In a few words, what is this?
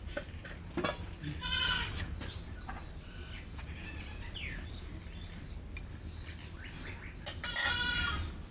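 goat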